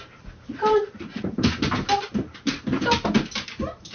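A dog whining in short, high whimpers, the first about a second in and a couple more later, among a run of quick knocks and rustles.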